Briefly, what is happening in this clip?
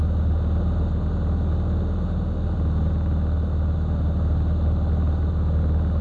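Bushby Mustang II's piston engine and propeller running steadily in cruise flight, heard inside the cockpit: a loud, even low drone that holds constant power.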